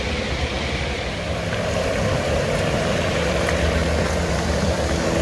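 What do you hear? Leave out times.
Steady outdoor background.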